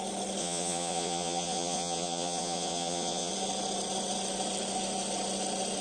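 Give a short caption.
Small brushed DC motor running steadily, driving a toy-car gear train through a rubber-band belt that spins magnets past a coil: a steady whirring hum.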